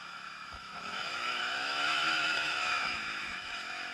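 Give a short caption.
Kawasaki KX250F's single-cylinder four-stroke engine revving up and down over and over as the dirt bike is ridden hard, heard from a rider-mounted camera.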